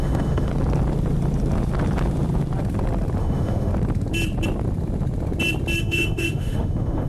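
Motorcycle engine running with wind noise while riding. A horn toots twice about four seconds in, then four short quick beeps around six seconds, with fainter beeps near the end.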